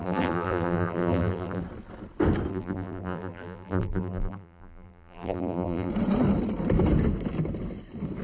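RC rock crawler moving over loose rock scree: gravel and stones crunching and knocking under its tyres and body, with a few sharp knocks, the loudest about three quarters of the way through.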